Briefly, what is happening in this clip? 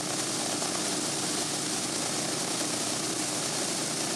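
Boeing B-17 Flying Fortress's Wright R-1820 Cyclone radial engines running steadily on the ground, propellers turning, with a constant drone that neither rises nor falls.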